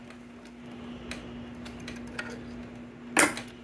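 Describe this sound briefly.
Socket wrench on an extension tightening the carburettor mounting nuts on a Vespa P200E engine: scattered metal clicks and taps.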